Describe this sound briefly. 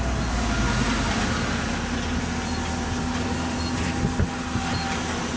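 A steam-hauled passenger train with a Prussian P8 class locomotive rolls steadily past, its coaches' wheels running on the rails with a continuous rumble and hiss.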